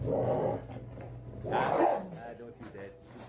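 A large dog barking twice, two rough, loud barks about a second and a half apart.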